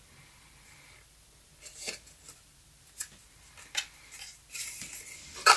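Cardstock being handled, folded and pressed together by hand: a few short crisp paper crackles and taps, the loudest near the end, with light rustling of the paper.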